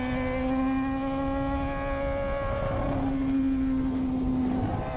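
Yamaha XJ6 inline-four motorcycle at steady cruising speed through a straight-through Atalla 3-inch stainless exhaust with no muffler, the engine note holding an even pitch. The note breaks briefly about three seconds in and again near five seconds.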